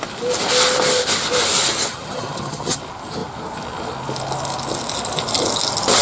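Soft hissing and rubbing as a bacon-grease-coated paper towel is wiped over the hot cast iron grate of a charcoal-fired Lodge portable grill, in two spells of a second or two, one soon after the start and one near the end.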